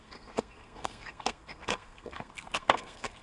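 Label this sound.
eating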